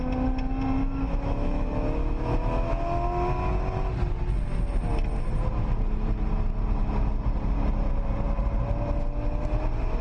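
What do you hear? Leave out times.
Sports-car V8 heard from inside the cabin at full throttle on a track lap. The engine note climbs in three long rising pulls as the car accelerates, and levels off and drops back in between as the driver lifts and brakes for corners. Steady road and wind rumble runs underneath.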